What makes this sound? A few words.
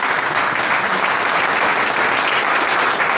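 applause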